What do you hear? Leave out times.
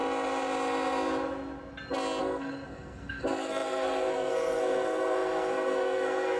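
Diesel freight locomotive's air horn sounding a long series of blasts for the crossing, mostly long with a few short ones, each a loud multi-note chord with short breaks between.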